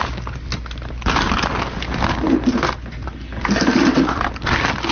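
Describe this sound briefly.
Clear plastic bag crinkling and rustling in irregular bursts as items are handled, with scattered small knocks.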